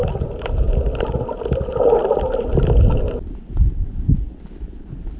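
Muffled water noise heard through a camera held underwater: sloshing and bubbling against the housing that thins out about three and a half seconds in, leaving a quiet low noise with two soft thumps.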